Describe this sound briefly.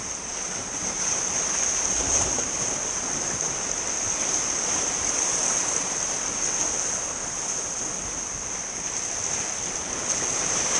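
Sea surf washing against a rocky shore with wind on the microphone, under a steady high-pitched insect drone.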